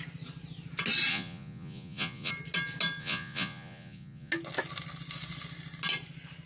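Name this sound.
slotted spoon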